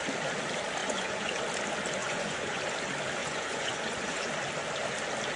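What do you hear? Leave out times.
Rocky valley stream running over stones: a steady, unbroken sound of flowing water.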